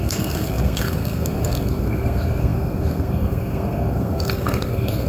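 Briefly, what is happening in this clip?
Roti prata being chewed with open-mouth eating sounds and torn apart by hand, with scattered short crackles.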